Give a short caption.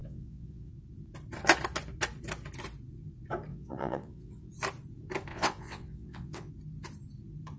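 A clear plastic case of floss picks is handled, giving scattered clicks and taps, while a knife blade scrapes along its edge.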